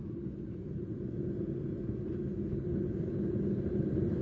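Homemade propane venturi burner, with a MIG welder contact tip for its jet, firing into a brick gas forge: a steady low rushing noise that grows steadily louder as the gas pressure is turned up.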